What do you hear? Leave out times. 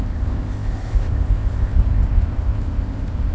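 Outdoor rain ambience through a phone microphone: a steady hiss of light rain with a low wind rumble on the microphone that swells and fades.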